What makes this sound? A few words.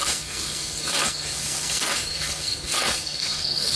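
scythe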